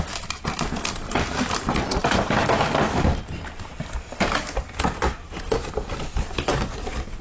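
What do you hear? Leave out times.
Hands handling and turning a cardboard toy window box: a run of irregular scrapes, taps and crinkles of cardboard and plastic.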